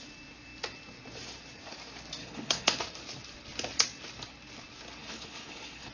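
Plastic packing material rustling and crinkling as it is handled and pulled by hand, with a few sharp clicks and knocks, the loudest about three and four seconds in.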